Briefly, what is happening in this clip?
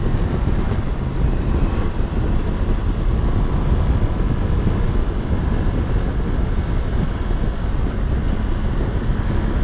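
Ducati Multistrada V4S motorcycle riding at road speed: steady heavy wind rush on the microphone over the engine running.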